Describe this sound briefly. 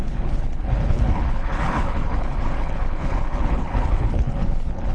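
Road noise inside a moving car.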